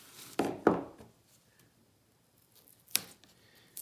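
Handling knocks and scrapes from an old pasteboard book cover being moved and turned on a wooden table: two dull knocks with a short scrape about a second in, the loudest part, and another knock about three seconds in.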